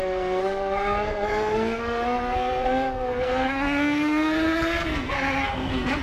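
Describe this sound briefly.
Yamaha XJ6's 600 cc inline-four running very loud through a straight-pipe exhaust with no muffler, heard from the rider's seat under way.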